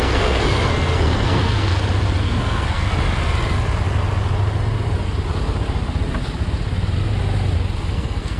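Motor scooter's engine running steadily as the scooter rides along, with rushing wind and road noise on the camera microphone; the engine note eases off near the end as the scooter slows.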